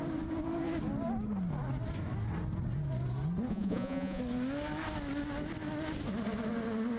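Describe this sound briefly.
Renault Mégane off-road rally car's engine under hard load.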